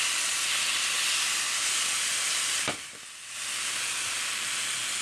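Sliced dryad's saddle mushrooms sizzling in olive oil in a frying pan, a steady hiss. About two and a half seconds in there is a click and the sizzle drops away for under a second before it returns.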